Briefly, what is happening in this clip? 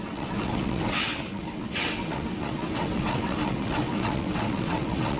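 Milling machine spindle turning a boring bar that cuts out the bore of a forklift steering axle housing: a steady machine hum.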